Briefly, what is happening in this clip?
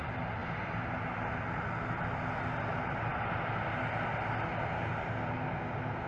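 Boeing 787-9's twin Rolls-Royce Trent 1000 turbofans at takeoff thrust: a steady jet roar as the airliner rolls down the runway and climbs away.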